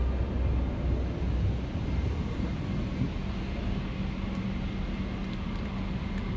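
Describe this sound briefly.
Steady mechanical running noise with a low hum.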